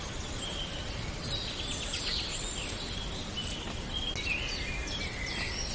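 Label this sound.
birds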